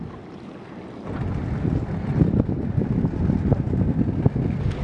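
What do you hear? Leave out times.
Wind buffeting the microphone over the rush of sea water around a boat under way.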